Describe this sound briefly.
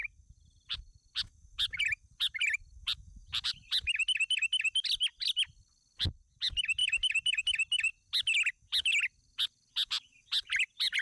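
Small birds chirping.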